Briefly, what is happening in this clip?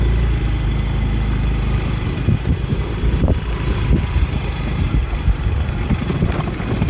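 Motorcycle engine running on the move, with a steady low rumble and a dozen or so sharp knocks and jolts as it rides over a rough, potholed dirt road.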